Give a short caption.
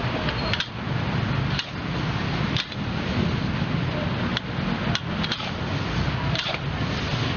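Metal spatula clanking and scraping against a wok in sharp, irregular knocks while a Pad Thai is stir-fried, over a steady rushing noise.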